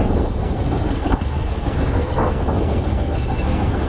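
Long-tail mud motor running steadily, pushing a flat-bottomed boat along under way.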